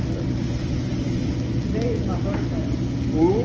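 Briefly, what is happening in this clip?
Fried rice sizzling on a steel hibachi griddle while a metal spatula scrapes and turns it, with occasional light ticks of the spatula on the plate.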